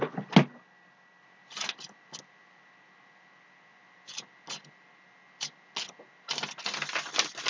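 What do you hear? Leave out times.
Irregular knocks, clicks and scraping of objects being handled.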